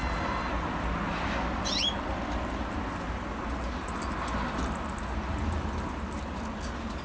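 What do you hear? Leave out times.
Himalayan kitten meowing.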